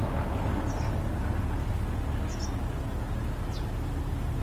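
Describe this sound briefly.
Low steady rumble of a passing cargo ship's engine, with five short, high bird chirps scattered through it.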